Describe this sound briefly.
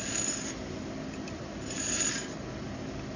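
Lenox hacksaw blade drawn slowly across a steel electrical pipe held in a vise.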